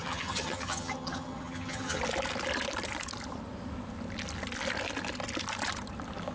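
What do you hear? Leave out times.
Hands sloshing and swishing wet sand through muddy, foamy water in a plastic tub.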